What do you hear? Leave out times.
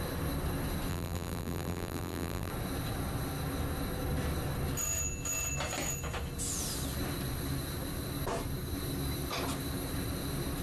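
Electric passenger train running along the track, a steady rumble with a few sharp knocks.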